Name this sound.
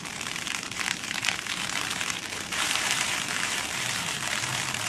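plastic film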